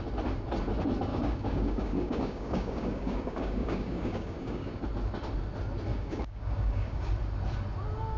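Turna Express passenger train running, a steady rumble with its wheels clicking over the rail joints. A faint steady tone comes in near the end.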